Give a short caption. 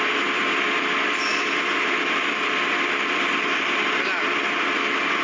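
Loud, steady machinery noise of a ship's engine room, an even wash of sound with a faint steady tone running under it, unchanged throughout.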